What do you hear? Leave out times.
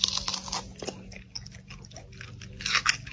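A dog biting and chewing a slice of watermelon, many irregular crunches in quick succession.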